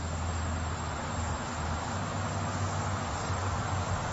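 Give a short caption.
Crickets chirring in one steady, unbroken high-pitched tone.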